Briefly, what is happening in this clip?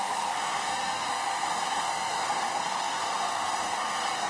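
Homemade turbojet built from a T3/T4 turbocharger with a propane-fired combustor, running steadily: a loud, even rush of air and combustion with a high, multi-toned turbine whine over it.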